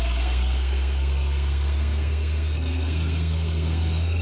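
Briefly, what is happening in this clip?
John Deere self-propelled forage harvester running while chopping corn, heard from inside its cab: a steady deep drone with a constant whine, and fainter higher whines that slowly drift in pitch.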